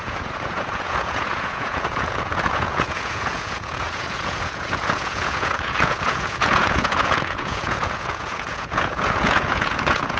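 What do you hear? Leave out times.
Wind rushing and buffeting over the microphone of a camera held on a moving motorcycle, with road and engine noise underneath.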